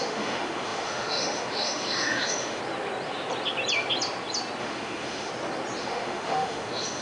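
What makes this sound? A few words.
birds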